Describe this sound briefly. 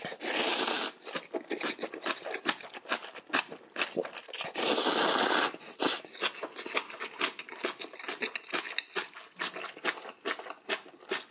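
A person eating spicy instant ramen noodles.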